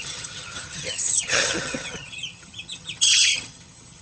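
Young Rhode Island Red chicks cheeping: many short, falling peeps, loudest a little over a second in. A short noisy burst comes about three seconds in.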